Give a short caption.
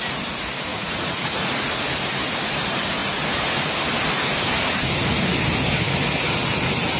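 Heavy downpour in a thunderstorm: rain pouring down in a steady, even hiss.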